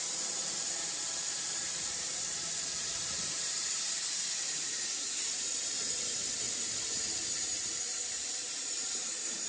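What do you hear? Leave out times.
Horizontal band sawmill cutting lengthwise through a squared timber.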